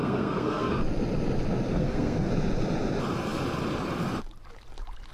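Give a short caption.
Backpacking coffee gear being handled on rock: scattered clicks and clinks of a pot, canister stove and water bottle being set out.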